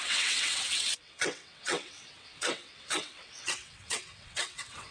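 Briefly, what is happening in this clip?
Water splashing in a small pool.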